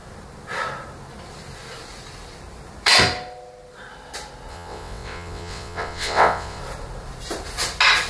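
A 120 lb tri-laminate English warbow shot once, about three seconds in: a sharp, loud crack as the string is loosed, then a brief ringing hum from the bow. Softer clacks and rustles follow as the bow and arrows are handled.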